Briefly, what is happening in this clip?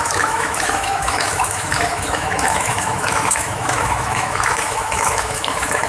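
Steady rain: a dense patter of falling drops with a sound of running water underneath, even throughout.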